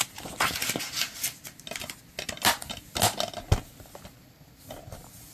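Paper ad insert rustling, then three sharp clicks about half a second apart as a plastic DVD case is handled and set aside.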